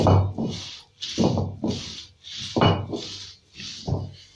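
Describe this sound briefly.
Cylindrical stone roller pushed back and forth over a flat stone grinding slab, crushing wet green leaves into a paste.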